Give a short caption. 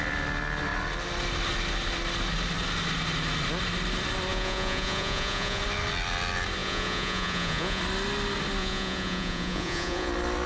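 Motorcycle engine heard from the rider's own bike, its pitch rising and falling again and again as it revs through the gears.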